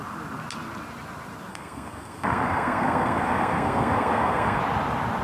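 Open-air ambience with two sharp clicks about a second apart, then a steady rushing noise that comes in abruptly about halfway through.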